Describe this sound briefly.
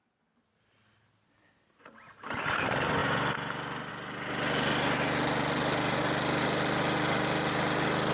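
Yard King lawn mower's four-stroke Chonda (Honda-copy) engine being pull-started. A short burst comes as the cord is pulled.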